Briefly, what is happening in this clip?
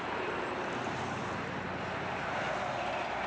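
Road traffic.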